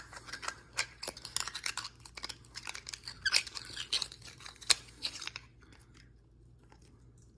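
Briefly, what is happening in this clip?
The narrow point of an oyster knife grinds and crunches into an oyster's shell and is twisted to pry it open.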